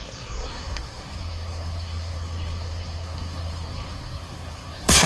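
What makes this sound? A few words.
rifle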